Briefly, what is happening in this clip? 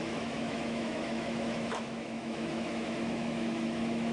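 Forestry harvester's diesel engine running with a steady hum.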